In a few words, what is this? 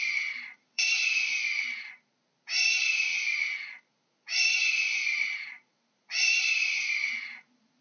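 hawk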